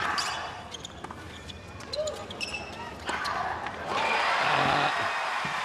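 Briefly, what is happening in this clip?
Tennis rallies on a hard court.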